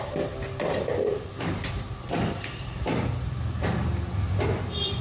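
A series of light knocks and clicks from kitchen utensils being handled, a little more than one a second, over a low steady hum.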